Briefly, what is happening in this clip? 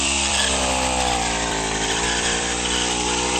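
Motorcycle engine held at high revs for a burnout, its rear tyre spinning on the tarmac.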